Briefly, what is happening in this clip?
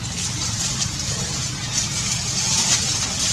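Steady outdoor background with a low hum and no clear event.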